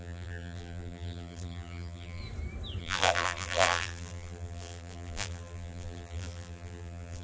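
Hands splashing and sloshing in shallow muddy pond water, two quick splashes close together about halfway through, with small birds chirping in the background.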